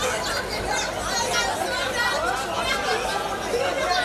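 Chatter of several people talking over each other.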